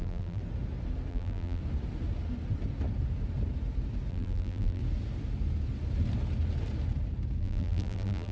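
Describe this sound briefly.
Heavy rain drumming on a car's roof and windscreen, heard from inside the cabin over the steady low rumble of the moving car.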